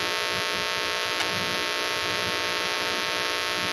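Steady electrical hum with a buzzy edge, and a faint tick about one and a half seconds in.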